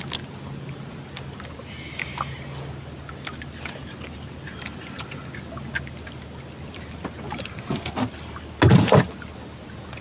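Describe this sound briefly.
Small knocks and handling noises aboard a wooden outrigger fishing canoe, over a faint steady low hum.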